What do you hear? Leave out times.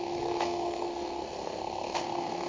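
Lightsaber hum from a Crystal Focus V5 sound board through a small 2-watt speaker: a steady, pretty loud electric hum of the lit blade at rest.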